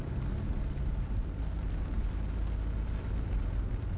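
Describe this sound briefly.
Car driving through heavy rain, heard from inside.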